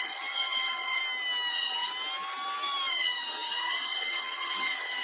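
Plunge router running with a high motor whine as its bit cuts along a curved edge of a wooden board; the pitch sags and recovers gently as the load on the bit changes.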